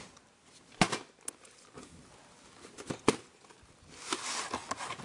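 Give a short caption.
Handling noise from a VHS cassette and its plastic case: scattered sharp clicks and knocks.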